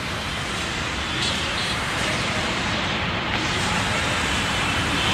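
Road traffic noise heard from above: a steady wash of passing cars and motorbikes that slowly grows louder.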